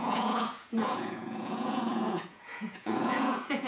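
Small dog growling in three rough stretches, the middle one the longest.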